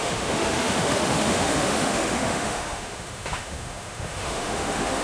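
Sea surf washing against the shore with wind on the microphone: the rush of the waves swells over the first few seconds, eases off a little past halfway, then rises again.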